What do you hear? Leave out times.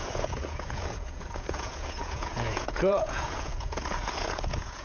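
Skis scraping and hissing over groomed, corduroy-textured snow during a downhill run, with wind rumbling on the body-mounted camera's microphone.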